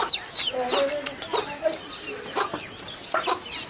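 Domestic chickens clucking: a run of short, separate calls, over sharp little clicks.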